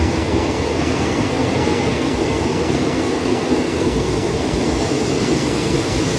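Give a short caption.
A diesel-hauled passenger train arriving at a station platform.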